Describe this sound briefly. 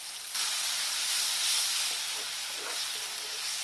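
Ground green chilli and shallot paste sizzling loudly as it fries in hot oil in an iron kadai, stirred with a spoon.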